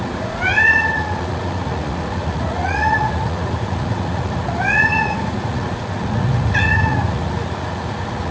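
A domestic cat meowing four times, about two seconds apart, each meow rising in pitch and then levelling off.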